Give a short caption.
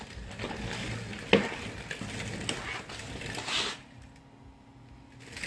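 Paintless dent repair tools working the steel skin of a car door: three spells of quick, light tapping and clicking.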